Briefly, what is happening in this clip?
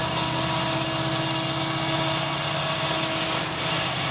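Steady engine hum at an even pitch.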